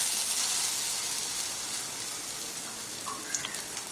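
Batter-coated eggplant slice sizzling in hot oil in a kadai, just laid in. The sizzle is loudest at first and eases off gradually.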